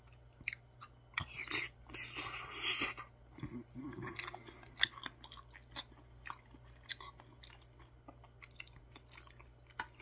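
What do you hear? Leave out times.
Close-up eating sounds: wet chewing of mouthfuls of soft curry rice mixed with spicy canned tuna, with a metal spoon clicking and scraping in a stainless steel bowl between bites, over a steady low hum.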